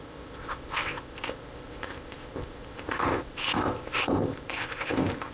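Silicone heart mould being flexed and set strawberry white chocolate hearts popping out and dropping onto a cutting mat: a few soft rustles and taps, then a run of sharp clacks and knocks from about three seconds in.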